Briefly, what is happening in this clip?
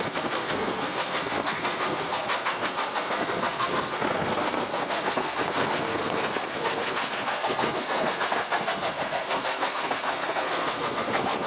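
Vintage passenger train running along the track, heard from an open carriage window: steady wheel-on-rail rumble with a continuous fast clatter.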